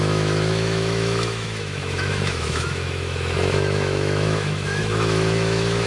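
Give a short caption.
Dirt bike engine revving up and down as the bike is ridden along a bumpy dirt trail.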